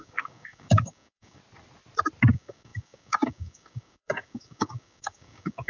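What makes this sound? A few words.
clicks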